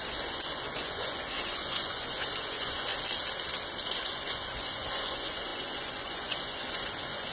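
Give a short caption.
Hot oil sizzling steadily around flour-coated rice balls frying in a skillet, with scattered small pops.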